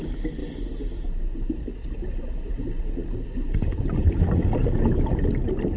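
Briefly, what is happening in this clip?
Scuba regulator breathing heard underwater.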